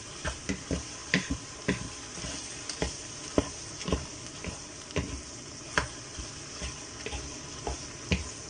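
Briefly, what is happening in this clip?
Ground pork frying in a pan with a steady sizzle, while two wooden spatulas stir and toss the meat, knocking and scraping against the pan in irregular strokes.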